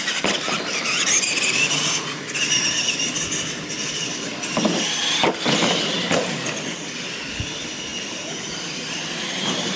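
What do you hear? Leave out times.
Radio-controlled monster trucks racing across a concrete floor, their electric motors and gears whining high, rising and falling in pitch as they speed up and slow, with several sharp knocks along the way.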